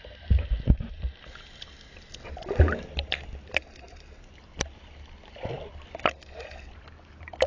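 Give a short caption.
Sea water sloshing and gurgling around a GoPro action camera at the surface, with many sharp splashes and clicks as the camera is half submerged.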